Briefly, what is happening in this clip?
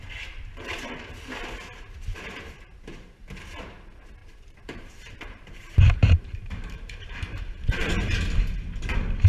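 Irregular knocks, thumps and scraping inside a sheet-metal ventilation duct as a climber on ropes moves among its metal bracing rods. A handful of sharp, loud knocks stand out from a low, steady rumble.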